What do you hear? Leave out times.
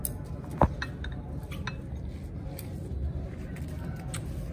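A handful of short, sharp clicks and light clinks, like small utensils or dishes being handled.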